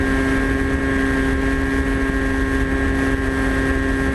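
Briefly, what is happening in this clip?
Electric motor and propeller of a TBS Caipirinha flying wing whining steadily in flight, recorded onboard with wind rumble beneath.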